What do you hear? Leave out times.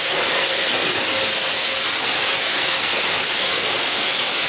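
Electric cold fogger (ULV sprayer) running, its blower driving out a fine mist with a steady hiss and a faint whine that comes and goes; the sound swells and dips slightly as it is swung around.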